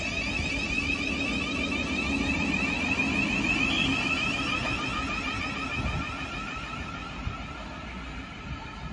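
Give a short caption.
Thameslink Class 700 electric train moving past close by, its traction motors giving a whine of several high tones over a low rumble of wheels on rail.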